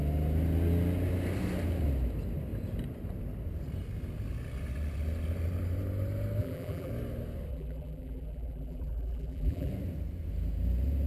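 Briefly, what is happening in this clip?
Air-cooled flat-six of a mid-year Porsche 911 accelerating through the gears. Its note climbs in pitch and drops at each shift, several times over.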